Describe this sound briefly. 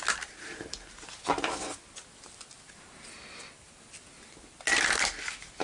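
A tarot deck being shuffled by hand: short bursts of cards rustling and slapping together.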